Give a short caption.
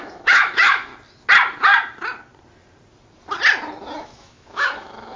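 Dog barking in play during a play-fight.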